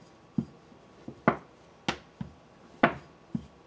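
A fondant rolling pin rolled back and forth over fondant on a silicone baking mat, knocking against the mat at each pass: a string of separate thumps and sharper knocks, roughly one every half second to second.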